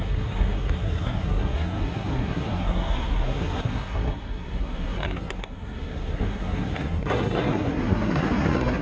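Wind rushing past the open door of a skydiving plane in flight and buffeting the camera microphone, with the aircraft's engine noise underneath. A few short knocks sound about four and a half to five and a half seconds in.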